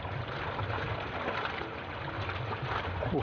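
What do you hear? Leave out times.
Water flowing and trickling steadily at a fish pond's sluice gate.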